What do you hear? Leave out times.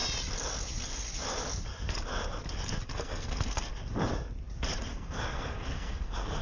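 Downhill mountain bike ridden fast over dirt: wind buffeting the camera microphone, tyres rumbling on loose soil, and the chain and frame rattling with knocks as it lands jumps.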